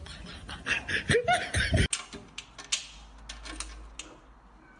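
A person laughing over a scatter of clicks. Then, from about two seconds in, light sharp clicks and rattles as a cat paws and mouths at the metal lock on a wire cage door.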